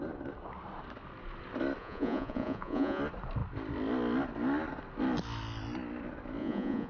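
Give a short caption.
Beta enduro motorcycle engine heard from on board the bike, revving up and down constantly with the throttle over rough trail. Frequent short knocks and clatter from the bike hitting the uneven ground run through it.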